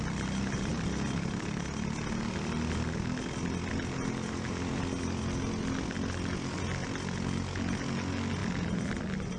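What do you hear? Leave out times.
Briggs & Stratton LO206 single-cylinder four-stroke racing kart engine at full race pace, its note falling and climbing again several times as the kart brakes for corners and accelerates out.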